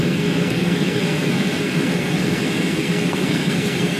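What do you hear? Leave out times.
Steady cabin noise inside an Airbus A320 airliner in flight: the even rush of engines and airflow, with a few faint clicks.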